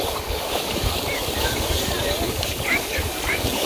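Wind buffeting the microphone in an uneven low rumble, over small lake waves lapping at the shore.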